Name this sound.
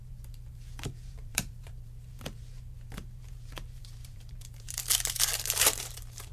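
card pack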